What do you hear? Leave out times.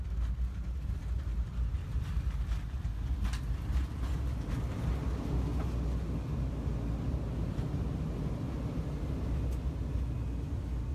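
Jet airliner taxiing after landing, heard from inside the cabin.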